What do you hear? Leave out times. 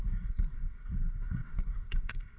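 Handling noise from a GoPro in its plastic waterproof housing being held and moved about: muffled rubbing and rumble with a string of sharp knocks and clicks.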